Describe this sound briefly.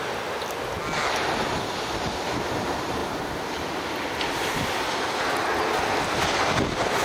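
Steady wash of small surf waves breaking along an ocean beach, heard from a distance, with light wind on the microphone.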